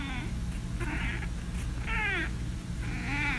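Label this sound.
cat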